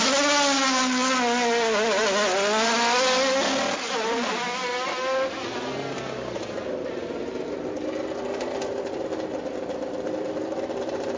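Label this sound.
race car engine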